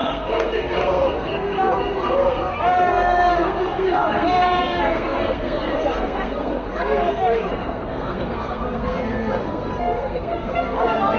Italian Fans, Aarau, Schweiz - Italian Fans 1
In the European Championship Italy won a match against Spain. The italian fans of Aarau walks through the city and meet at a circle. Signalhorns, singing and shouting.